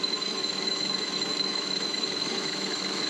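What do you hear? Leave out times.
PM-1022V metal lathe running steadily under a cut, turning down an aluminum wheel spacer: a steady high whine from the machine over the hiss of the tool in the aluminum.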